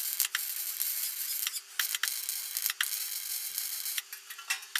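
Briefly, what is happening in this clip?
Electric arc welding on mild steel sheet.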